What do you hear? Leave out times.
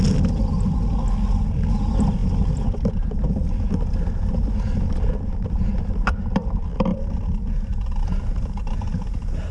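A cyclocross bike ridden hard over bumpy grass and mud, heard through an action camera's microphone. Steady wind buffeting and tyre rumble run under frequent rattling clicks and knocks from the bike.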